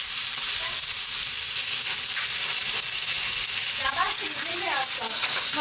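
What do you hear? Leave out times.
Chicken pieces sizzling on a hot sac griddle, with a few short clicks as tongs turn the meat against the metal.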